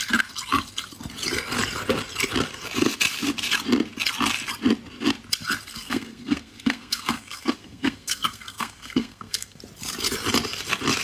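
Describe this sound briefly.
Crushed clear ice being chewed close up, in quick irregular crunches.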